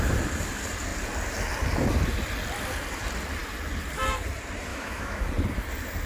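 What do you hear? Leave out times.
Wind buffeting the microphone as a constant low rumble that swells and eases, over the noise of road traffic and scattered voices.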